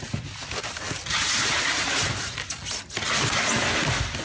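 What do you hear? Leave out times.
Cardboard box flaps and foam padding being handled around a packed barber chair: irregular rubbing, scraping and rustling.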